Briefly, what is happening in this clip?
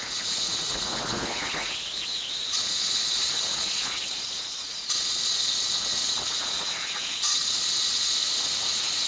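Milling machine cutting aluminium: a steady high hiss with a constant whine. A few falling sweeps and light ticks come as the cutter works the part and throws chips.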